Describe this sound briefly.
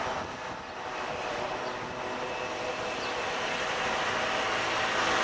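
A motor vehicle engine running steadily, with a droning hum.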